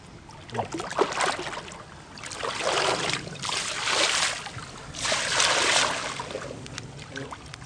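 Water splashing and sloshing in four or five surges, each about a second long, as a big carp is handled in the lake margin and let go.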